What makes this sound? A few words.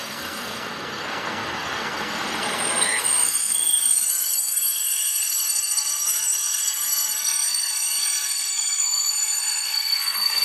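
freight train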